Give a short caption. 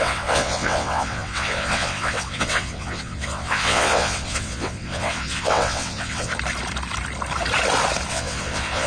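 Water splashing and trickling as a gold pan is dipped into shallow pond water and poured over dug earth on a carpet sluice mat, washing the soil for gold.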